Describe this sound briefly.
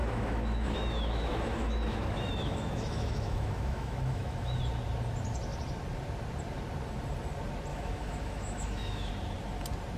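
Small birds chirping repeatedly in short, hooked calls over a steady low rumble.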